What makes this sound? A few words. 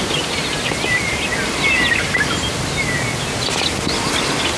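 birds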